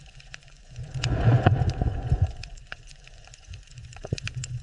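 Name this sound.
ocean water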